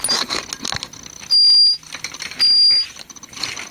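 Metal detector giving two steady high-pitched beeps, each about half a second long and about a second apart, signalling metal under the search coil. Rustling and clicking from handling come in the first second.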